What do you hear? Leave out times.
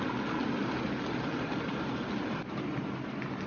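HO-scale model freight train rolling along the layout's track, hauled by a Roco DRG E94 'crocodile' electric locomotive model: a steady rumble of wagon wheels on the rails with light clicking.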